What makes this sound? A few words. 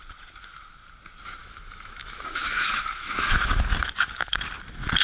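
snowboard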